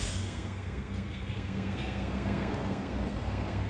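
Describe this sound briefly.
Street traffic with a diesel bus engine running close by, a steady low drone.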